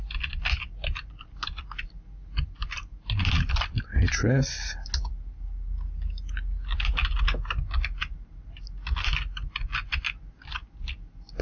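Typing on a computer keyboard: quick runs of keystrokes in several bursts, with short pauses between them.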